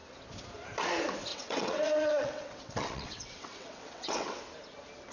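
Tennis racket strings hitting a ball in a rally: a handful of sharp hits a little over a second apart. A short voice sound comes in the middle, just after the second hit.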